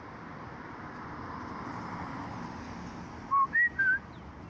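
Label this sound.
whistling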